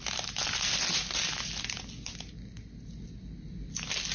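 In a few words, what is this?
plastic bag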